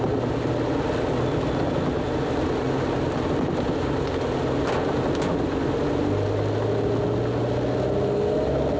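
Inside a car's cabin: a steady hiss of rain and tyres on a wet road over the low hum of the running engine. Two sharp clicks come about half a second apart a little past the middle, and the engine note rises slightly near the end.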